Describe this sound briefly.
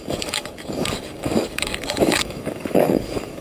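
Footsteps crunching in dry, frozen snow, an irregular run of crunches, heard muffled through a GoPro's internal microphone inside its housing.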